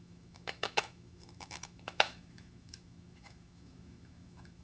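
Light clicks and taps from hands fitting a cable onto a terminal of a spot welder kit's plastic enclosure: a quick run of three clicks about a second in, a few soft ticks, then a sharper click just after two seconds.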